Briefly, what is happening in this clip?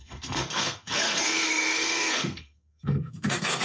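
Electric drill-driver driving screws into pine pallet wood: a few short trigger pulses.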